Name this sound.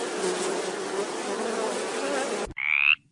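frog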